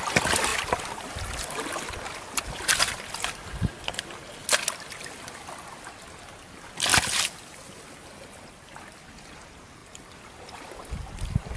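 Water splashing in irregular bursts over a faint trickling background, the loudest splash about seven seconds in, with a few dull low knocks between.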